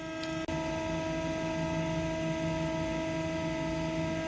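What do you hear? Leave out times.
Hydraulic press running with a steady pump hum while plastic toys are crushed under its platen.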